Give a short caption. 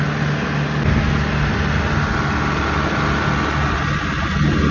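Tractor engine running steadily with a low, even hum while the tractor drives along a road, over a steady rush of road and wind noise.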